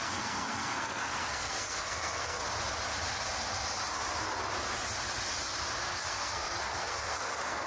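Jet airliner's turbofan engines running during a high-speed roll on a wet runway: a steady roaring hiss.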